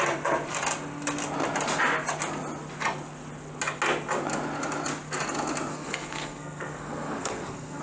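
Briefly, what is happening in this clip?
Screws being tightened to mount a 200 mm case fan on a metal PC case panel: irregular small clicks and light knocks of the screwdriver, screws and panel being handled, over a steady low hum.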